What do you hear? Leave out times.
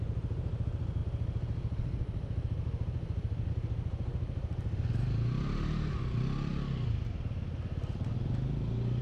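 Motorcycle engine running steadily.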